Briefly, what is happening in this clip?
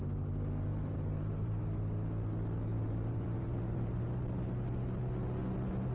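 Yamaha MT-07's parallel-twin engine running loud and steady under load in fifth gear at highway speed. Its note climbs gradually as the bike speeds up.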